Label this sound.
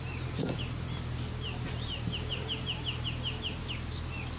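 digging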